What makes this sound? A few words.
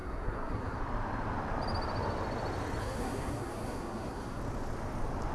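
car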